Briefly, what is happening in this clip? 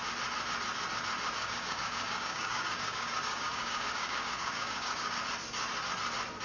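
A steady rushing hiss with a faint high tone running through it, dipping briefly now and then.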